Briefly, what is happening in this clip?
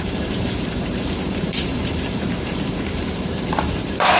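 Raw broccoli florets being snapped and torn apart by hand: a handful of short crisp cracks and rustles as the stems break.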